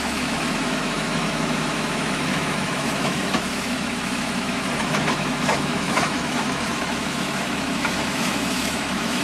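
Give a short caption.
Automated side-loader garbage truck working at the curb: its diesel engine runs steadily, with a few short sharp air hisses.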